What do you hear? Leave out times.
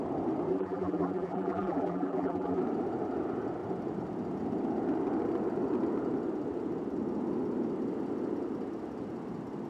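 Boeing 737-700's twin CFM56-7B turbofans at takeoff thrust.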